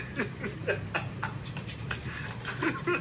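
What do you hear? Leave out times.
Audio of a video playing through a smartphone's speaker: a string of short, squeaky vocal sounds with small pitch glides, mixed with light clicks, over a steady low hum.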